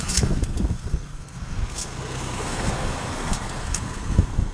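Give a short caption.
Stainless steel banding strap and its buckle clinking and rattling as they are handled and wrapped around a post, with cars passing in the background.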